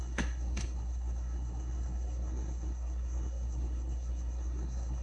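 Crickets chirping in a steady, evenly pulsed high trill over a low steady hum. Two sharp clicks, a fraction of a second apart, come about half a second in.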